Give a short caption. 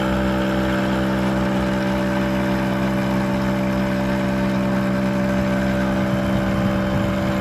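Old air compressor of a homemade smoke machine running with a steady hum, pushing heated baby-oil vapor into the engine's intake for a vacuum-leak test.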